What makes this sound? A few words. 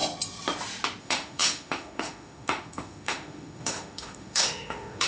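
spoon and pan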